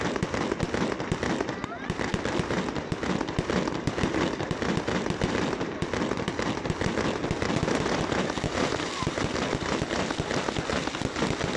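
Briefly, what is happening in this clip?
Fireworks display: aerial fireworks launched one after another from the ground and bursting overhead. A dense, unbroken stream of bangs runs throughout.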